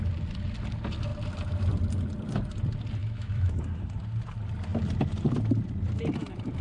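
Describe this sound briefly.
Wind buffeting the microphone over a small outboard motor idling.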